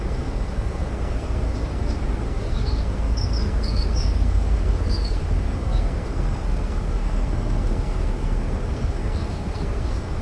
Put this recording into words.
Forêt de la Roche Merveilleuse: chant d'oiseaux du genre "zostérops" olivatus et borbonicus (oiseaux-lunette et oiseaux Q blanc), Ce lieu est durement impacté par le tourisme par hélicoptère.